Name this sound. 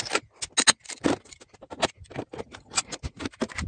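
power tool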